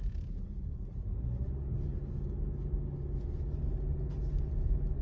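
Car cabin noise while driving: a steady low rumble of engine and tyres, with a faint steady hum.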